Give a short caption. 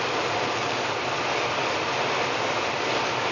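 Steady, even running noise of city buses' diesel engines, with no distinct events.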